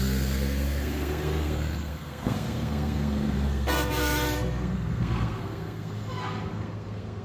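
Heavy trucks rumbling past at low speed. About three and a half seconds in, a loud air horn blasts for under a second, and fainter horn toots follow a second or two later.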